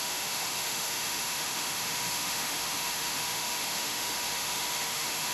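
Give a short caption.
Homemade band sawmill running, its blade cutting through a teak log.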